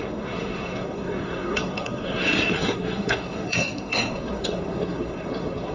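A metal utensil clinking and scraping against a metal pan while eating: a few light taps, then two sharper ringing clinks close together about three and a half seconds in. A faint steady hum runs underneath.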